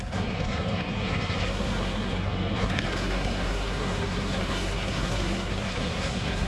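LS compact tractor's diesel engine running steadily while its PTO-driven Fransgard logging winch reels in cable, dragging a big log out through the brush. The brush rustles and cracks under the log, with a few sharp cracks near the end.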